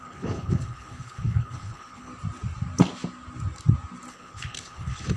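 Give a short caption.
Office chair seat being fitted onto its gas-lift cylinder and pressed down by hand: irregular knocks and handling noises.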